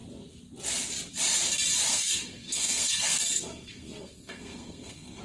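Dried black beans rattling and rustling in a stainless steel pot as a hand stirs through them, in three short bursts.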